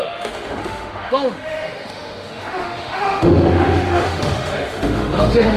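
Sports hall sounds during a basketball game: scattered voices and a few knocks of a basketball bouncing on the hardwood court. A low rumble comes in about halfway through.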